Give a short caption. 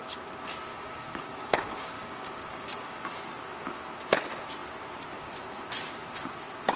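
Tennis rally.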